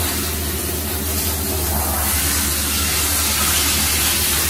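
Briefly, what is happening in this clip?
Tap water running steadily, with a low steady hum underneath.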